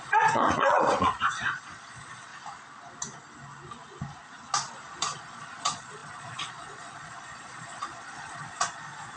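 A dog barks several times in quick succession about half a second to one and a half seconds in. After that, a spatula clicks and scrapes against a wok a handful of times as chopped bottle gourd and chicken are stirred.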